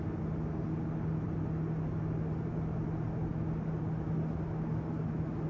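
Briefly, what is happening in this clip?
Steady electrical hum of a Hankyu electric train standing at a station platform.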